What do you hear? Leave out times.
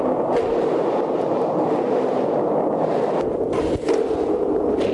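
Skateboard wheels rolling with a steady rumble as a skater carves up and down the curved walls of a large drain pipe, the sound filling the tube. A few short clicks come from the board.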